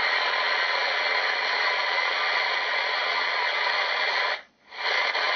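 Portable radio used as a ghost-hunting spirit box, playing loud, steady static hiss. The static cuts out for a split second about three-quarters of the way in, then comes back.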